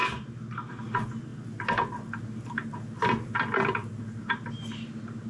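Sharp metal clicks and clinks of small parts and hand tools inside a 1939 Ford transmission being taken apart. A handful of taps come at irregular intervals, the loudest just after the start, over a low steady hum.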